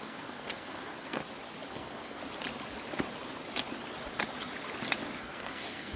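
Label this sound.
insects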